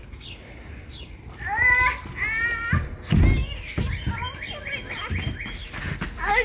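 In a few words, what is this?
bird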